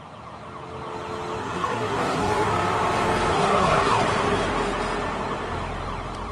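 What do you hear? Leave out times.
City traffic noise fading up from silence.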